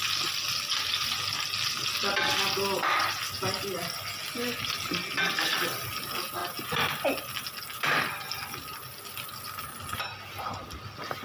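Oil sizzling in a frying pan as stuffed green chillies are lifted out with metal tongs, with sharp clicks and taps of the tongs on the pan, the loudest about seven and a half seconds in. The sizzling dies down near the end as the pan empties.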